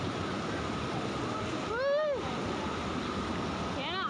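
Floodwater rushing steadily, with one short high-pitched call that rises then falls about two seconds in.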